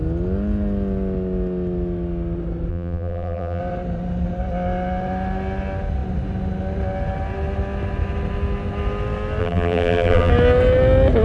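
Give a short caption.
BMW S1000R's inline-four engine through a full Akrapovic exhaust, heard from the rider's seat with low wind rush.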